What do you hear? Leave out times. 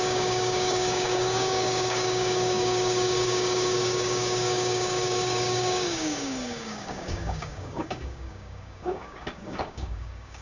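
Vacuum cleaner running with a steady whine.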